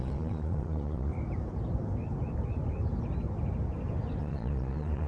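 Steady low rumble of wind on the microphone, with faint short bird chirps scattered through the middle.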